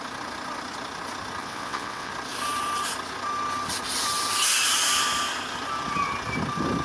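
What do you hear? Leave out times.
Volvo superlink truck reversing.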